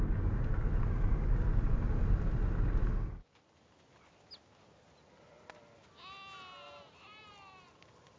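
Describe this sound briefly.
Steady low rumble of a car driving on a rough country road.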